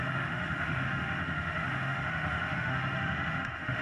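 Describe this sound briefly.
Yamaha YZF-R1 (RN32) inline-four idling steadily, heard close from a camera mounted on the bike.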